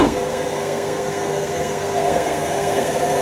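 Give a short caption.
Two washer-dryers, a Hotpoint WD440P and a Hoover Nextra, starting their spin cycles, with a steady motor hum as the drums turn slowly.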